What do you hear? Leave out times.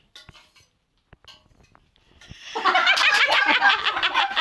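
A few faint clicks and taps, like a thin stick on a glass tabletop.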